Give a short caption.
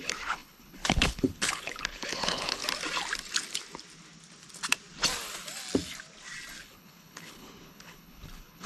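Water trickling and splashing around a fishing kayak, with scattered sharp clicks and knocks of rod and tackle.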